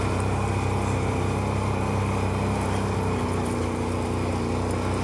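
Can-Am Renegade 1000R quad's V-twin engine running steadily under light load, heard from the rider's seat on the moving quad.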